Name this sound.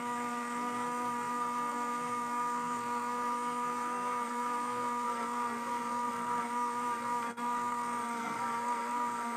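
blender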